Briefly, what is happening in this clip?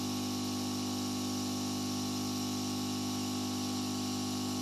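Steady, unchanging machine hum made of several constant tones over a faint hiss, with no separate clicks or knocks.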